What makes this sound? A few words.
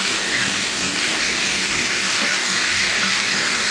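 hiss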